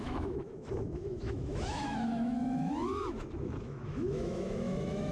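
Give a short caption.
Brushless motors and tri-blade props of a 5-inch FPV quadcopter whining, the pitch rising and falling with the throttle.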